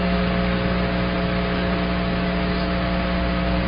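Steady low electrical hum with a faint hiss underneath, unchanging throughout.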